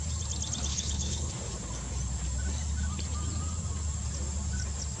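Forest ambience: a steady high-pitched whine with runs of rapid high chirps near the start and again near the end, over a low steady hum.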